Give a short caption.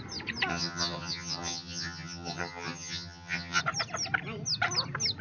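Flock of chickens feeding, clucking, over a fast, nearly continuous run of short, high, falling chirps.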